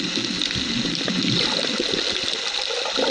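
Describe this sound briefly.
Underwater sound picked up by a submerged camera: a steady hiss of the sea with many scattered small clicks and crackles. Low, wavering swirls of moving water come and go through it.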